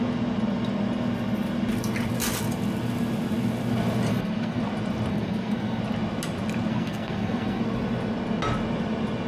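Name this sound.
frying pan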